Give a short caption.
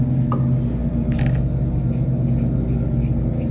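Repeated short scratching strokes of drawing on paper, over a steady low hum.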